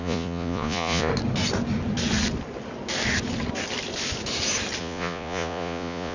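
Water from a garden hose nozzle spraying in irregular bursts into a plastic brake fluid reservoir, rinsing out the degreaser, with a few knocks of the plastic being handled. The spraying eases off near the end.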